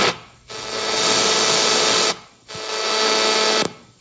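Shortwave static and hiss from an Eton Elite Satellit receiver's speaker, cutting out to near silence three times for a fraction of a second as the tuning knob is turned: the radio muting on each tuning step.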